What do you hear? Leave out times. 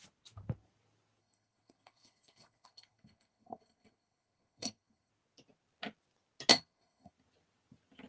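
Metal clicks and knocks as an old car alternator is handled and turned over.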